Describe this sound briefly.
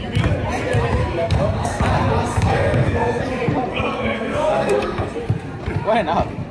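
Players' indistinct chatter echoing in a gymnasium.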